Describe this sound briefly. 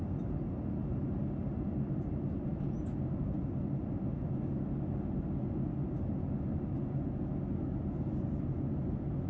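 Steady cabin noise of a Boeing 787 Dreamliner at cruise speed: a constant low rush of engine and airflow noise.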